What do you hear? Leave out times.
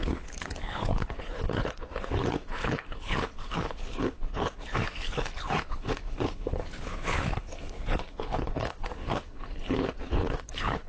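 Soft freezer frost being bitten and chewed close to the microphone: a dense, continuous run of crisp, crackly crunches.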